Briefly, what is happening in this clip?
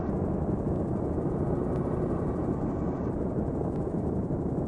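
Steady, dense low rumbling noise drone of an ambient noise soundtrack.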